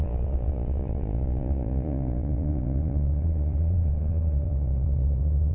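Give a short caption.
KTM 1290 Super Adventure's V-twin engine running under way, with a steady low rumble.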